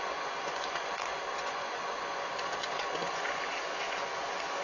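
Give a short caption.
Eggs being cracked by hand over a bowl: a few short sharp taps and cracks of eggshell.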